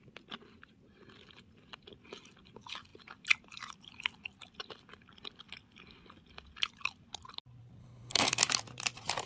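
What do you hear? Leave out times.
Someone biting into and chewing crunchy food.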